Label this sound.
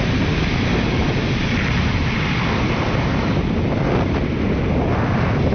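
wind noise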